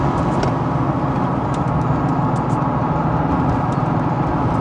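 Jeep driving on the road: a steady engine and tyre rumble, with a few faint ticks in the middle.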